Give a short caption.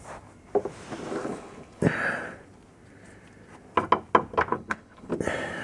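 Exhaust flange bolts being fitted by hand overhead: clusters of small metallic clicks and taps as bolts are handled and threaded, with a couple of strained breaths of effort in between.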